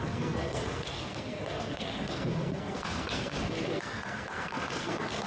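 Indistinct chatter of people in a gym, with scattered light taps and clicks.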